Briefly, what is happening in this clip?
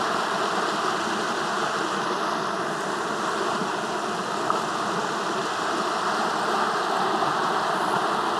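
Steady rushing of stream water flowing over rocks, an even, unbroken hiss.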